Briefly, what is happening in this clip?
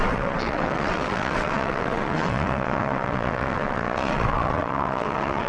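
Ice hockey game in a rink: skates scraping and carving on the ice and a few sharp knocks over a steady, echoing arena din.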